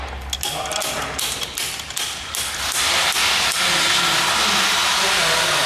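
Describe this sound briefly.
Several short hissing blasts.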